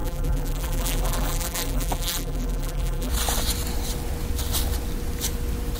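Folded Kimwipe lab tissue wiped in one-direction strokes across a glass optical window damp with lens cleaner: faint, soft swishes about once a second.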